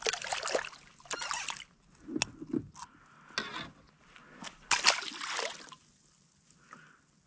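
A small redfish splashing at the surface beside a kayak while it is landed and handled, water sloshing in irregular bursts, dying down about five and a half seconds in.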